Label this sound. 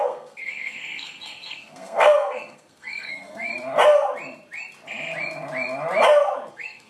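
dog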